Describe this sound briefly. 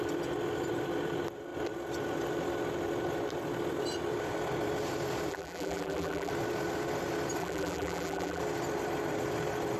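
Metal lathe turning a steel gear blank with a carbide insert tool: a steady machine hum with light clinks of chips.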